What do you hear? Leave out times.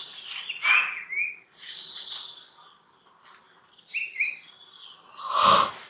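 Birds chirping in short, downward-sliding notes, with a few soft noise bursts in between.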